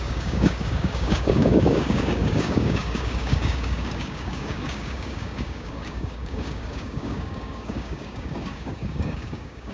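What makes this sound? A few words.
passenger train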